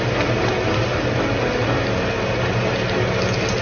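Cooking oil sizzling and crackling in a frying pan as dongeurangttaeng and neobiani patties fry, over a steady low hum.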